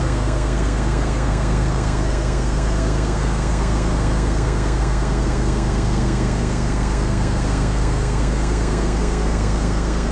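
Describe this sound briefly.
Wood-Mizer LT15 Wide bandsaw mill running under load, its engine and band blade sawing lengthwise through an ash log.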